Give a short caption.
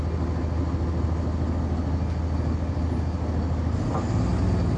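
NovaBus RTS transit bus with a Cummins ISC diesel and ZF Ecomat transmission, heard on board.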